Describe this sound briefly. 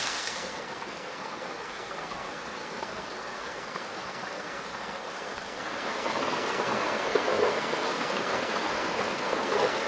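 A stream running: a steady rush of water whose level steps up and down a few times.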